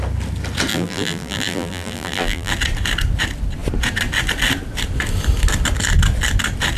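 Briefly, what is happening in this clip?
A thin metal tool scratching letters into a painted wall in quick, repeated scraping strokes.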